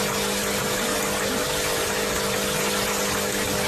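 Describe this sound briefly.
Koi pond water circulating with a pump humming steadily underneath: an even rush of water with a constant low hum, no breaks.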